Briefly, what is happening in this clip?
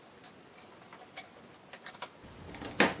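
Light metallic clicks and rattles of a steel hose clamp band being threaded through a hole drilled in a plastic mower discharge chute.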